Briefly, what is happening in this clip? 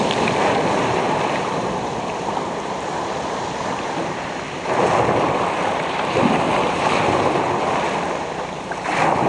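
Small waves breaking and washing up a pebble beach.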